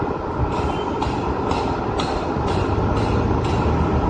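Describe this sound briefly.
Steady low rumble of city road traffic.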